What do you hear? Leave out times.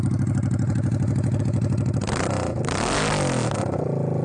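1985 Honda Shadow 500's V-twin running on straight pipes with no mufflers, idling with a loud, even beat.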